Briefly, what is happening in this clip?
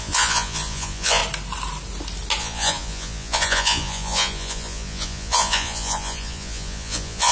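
Thick blue slime being pulled and scraped out of a plastic container with a plastic scoop.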